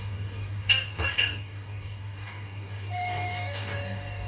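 Café room sound: a steady low hum, with a few quick clinks of crockery about a second in and a faint held tone near the end.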